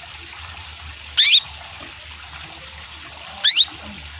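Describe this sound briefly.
Female canary calling.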